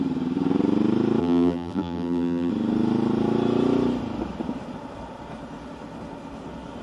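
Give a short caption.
Honda CB500X parallel-twin engine pulling away from a stop and accelerating up through the gears. Its pitch climbs in several steps, with a short drop at each upshift.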